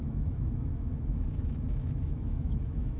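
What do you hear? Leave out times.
A car driving, with a steady low rumble of road and engine noise and a faint steady hum.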